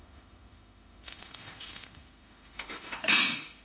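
A soft rustle, then one sharp, loud clatter about three seconds in, from a portable gas cassette stove and cookware being handled.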